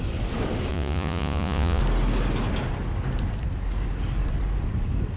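Road traffic heard from a moving bicycle, with wind rumbling on the microphone; the noise swells about two seconds in as a vehicle passes, then eases.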